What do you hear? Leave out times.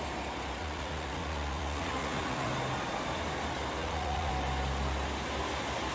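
Diesel engine of a KiHa 47 tourist railcar running with a steady low hum, growing slowly louder as the train rolls past.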